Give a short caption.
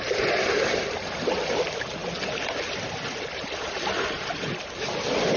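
Elephants splashing and sloshing in water: a faint, steady wash of moving water.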